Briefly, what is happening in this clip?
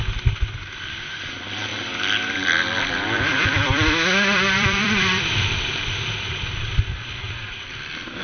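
Motocross bike engine at hard throttle, its pitch climbing and dropping again and again as the rider shifts and rolls off for corners, with a few sharp knocks from the track.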